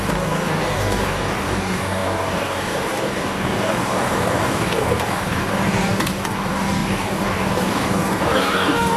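Golf cart's swapped-in 6.5 horsepower single-cylinder small engine running steadily under load as the cart drives over rough grass.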